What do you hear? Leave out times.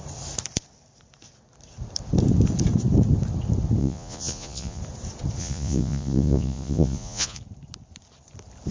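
Uneven gusts of wind buffeting a phone microphone, coming and going in low rumbles.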